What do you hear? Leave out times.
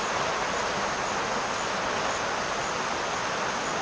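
Steady outdoor ambience beside a small stream: an even hiss of the flowing water.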